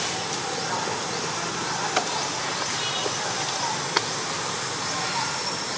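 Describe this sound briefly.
Steady outdoor ambience, an even hiss of insects.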